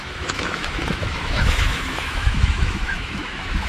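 Wind rumbling on the microphone over small lake waves lapping on a stony shore, with a few faint ticks.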